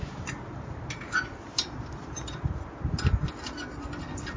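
Light metallic clicks and clinks from the spring clip on a 2012 Volvo XC60's front brake caliper being handled and worked loose by hand, with a few dull knocks about three seconds in.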